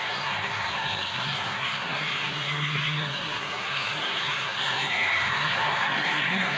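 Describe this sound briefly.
Small cordless electric pet clipper running steadily with a fine, even hum while trimming the fur around a dog's paw.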